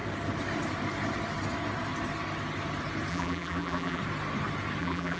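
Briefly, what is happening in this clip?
Steady hum of aquarium pumps with running water from coral holding tanks, an even mechanical drone that does not change.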